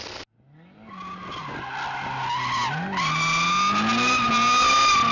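Toyota Starlet doing a smoky burnout: its engine is held at high revs while the spinning tyres squeal with a steady high tone. A brief burst of in-car engine noise cuts off at the start. The engine pitch dips and climbs again about three seconds in, and the sound grows louder toward the end.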